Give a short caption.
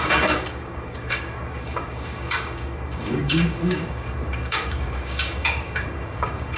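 A metal wrench clicking and clinking irregularly against the rear axle adjuster of a motorcycle swingarm as the adjuster is backed out, over a steady low hum.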